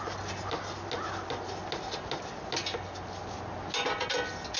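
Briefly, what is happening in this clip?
Metal parts on a zero-turn mower being handled and fitted by hand around its deck-height pin.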